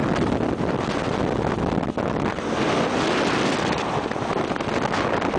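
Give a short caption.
Small motorboat under way: a steady rush of engine, hull and water, with heavy wind buffeting the microphone and two louder gusts.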